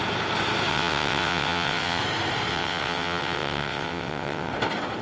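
A large engine running steadily at idle, its low hum easing off about two seconds in.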